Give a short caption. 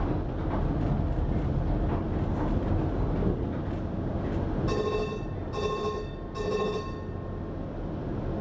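A 1948 St. Louis PCC streetcar running, heard from inside the car: a steady rumble with wheels clattering on the rails.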